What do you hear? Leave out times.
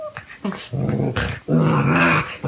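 Shepherd puppies growling at each other in play-fighting.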